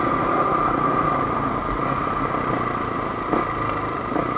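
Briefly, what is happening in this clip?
Enduro dirt-bike engine running steadily under way on a rough dirt trail, heard from on board the bike.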